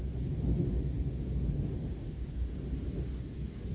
Sound effects > Natural elements and explosions
THUN-Samsung Galaxy Smartphone Lighting, Rippling, Distant, CU Thunder Boom Nicholas Judy TDC
Distant lighting rippling and close perspective thunder booms.